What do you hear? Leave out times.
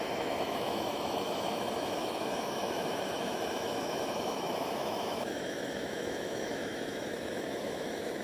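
Gas blowtorch flame running with a steady hissing rush, heating a crucible to melt silver.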